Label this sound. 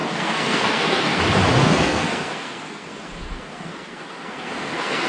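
ocean waves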